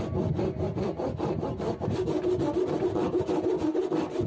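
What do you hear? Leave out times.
Japanese single-edged hand saw cutting across a small fatwood branch, in rapid back-and-forth strokes that keep an even rhythm.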